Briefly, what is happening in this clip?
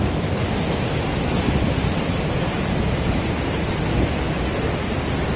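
Whitewater of a small river waterfall rushing steadily through a rock channel and over a weir.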